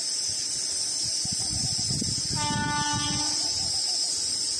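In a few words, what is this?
train horn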